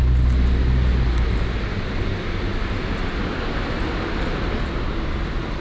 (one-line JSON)
{"title": "Yangmei Station - walking in the station", "date": "2017-01-18 12:10:00", "description": "From the station platform, Through the hall, Go to the square outside the station", "latitude": "24.91", "longitude": "121.15", "altitude": "155", "timezone": "Asia/Taipei"}